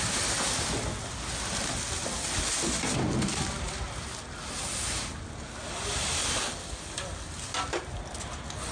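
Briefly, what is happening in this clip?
Dry pine branches and needles rustling and crackling as storm debris is pulled and dragged off a roof, coming in several swells.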